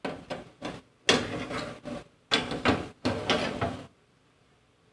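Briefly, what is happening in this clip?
Handling noises.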